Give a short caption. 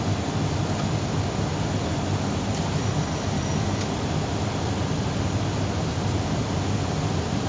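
Steady cabin noise inside an Airbus airliner in flight: an even rush of airflow and engines, deepest in the low end.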